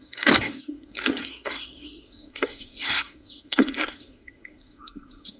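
Dry red dirt crumbled by hand in a plastic basin: a series of short gritty bursts as clumps are squeezed apart and fall back onto the pile. The loudest comes about half a second in, and they thin out to faint trickles near the end.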